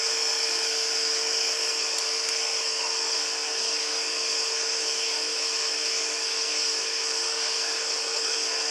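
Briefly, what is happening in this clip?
Small vacuum pump of a QS-2008 SMD vacuum pick-up station running with a steady hum and a high hiss.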